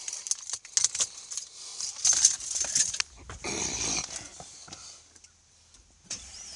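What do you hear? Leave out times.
A bunch of car keys jangling and clicking as they are handled, in a run of short rattles.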